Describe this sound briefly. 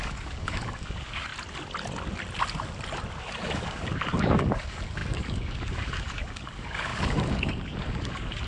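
Wind buffeting the microphone over water sounds of a kayak moving along the creek.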